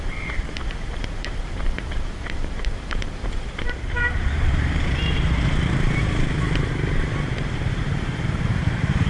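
Motorbike and car engines running past, a low steady rumble that builds about four seconds in and continues, opened by a short horn toot. Before that, a few sharp clicks.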